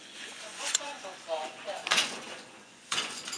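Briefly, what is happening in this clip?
Short stretches of a voice talking, with a few sharp clicks and knocks in between.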